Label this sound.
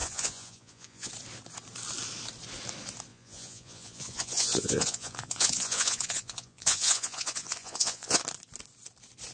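card pack wrapper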